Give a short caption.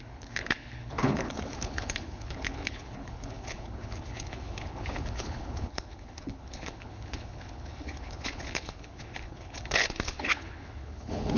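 An old truck wiring harness being worked loose and pulled by hand: irregular clicks, cracks and crackling from the plastic loom and connectors, with a few louder rustling bursts.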